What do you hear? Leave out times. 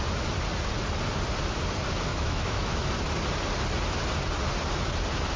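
Water pouring over a low dam spillway and crashing onto the rocks below: a steady, even rush.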